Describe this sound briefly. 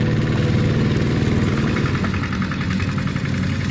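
Single-cylinder diesel engine of a two-wheel walking tractor running under load, its wheels clogged in mud as it strains to pull a trailer of rice sacks.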